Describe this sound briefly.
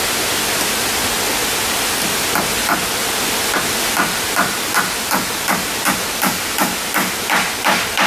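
Hammer driving nails into wooden planks.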